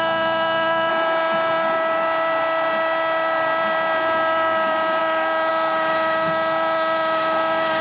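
A TV football commentator's long, drawn-out "goooool" shout, held on one steady pitch without a breath to call a goal.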